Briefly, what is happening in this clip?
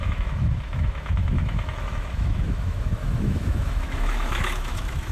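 City street traffic: a vehicle engine running close by.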